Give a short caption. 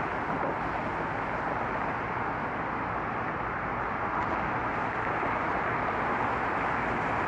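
Steady rush of road traffic from a stream of cars crossing a bridge, an even wash of noise with no single vehicle standing out.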